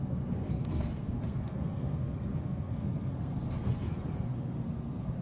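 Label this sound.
bus engine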